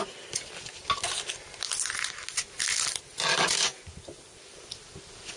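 Foil wrapper of a Pokémon card booster pack crinkling and rustling in the hands, in several short bursts over the first four seconds, then quieter.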